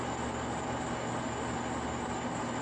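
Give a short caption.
Steady night-time outdoor ambience: a continuous low hum with an even hiss and a constant high-pitched whine over it, with no distinct sounds from the feeding rats.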